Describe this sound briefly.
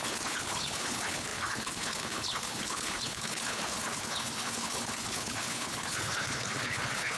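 A huge flock of domestic laying ducks quacking and calling all at once over a thick, constant din of many birds crowding together.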